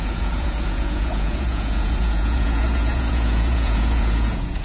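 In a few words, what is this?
truck engine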